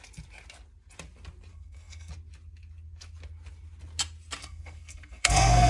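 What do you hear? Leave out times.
A sheet of kydex plastic rustles and flexes as gloved hands lay it flat, and an aluminium clamping frame is set over it with light clicks and knocks.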